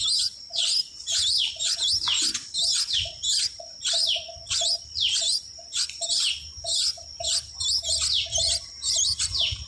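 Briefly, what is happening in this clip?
Nestling songbirds begging.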